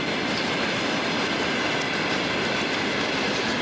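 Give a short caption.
2TE116 twin-section diesel locomotive passing under power.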